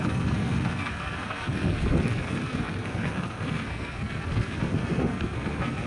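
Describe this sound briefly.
A mountain bike rolling downhill on a gravel dirt trail, with tyre noise and wind rushing over the phone's microphone.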